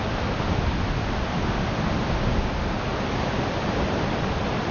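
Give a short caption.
Steady rush of river water pouring over a low concrete dam and churning in the whitewater below, a deep, even roar with no break.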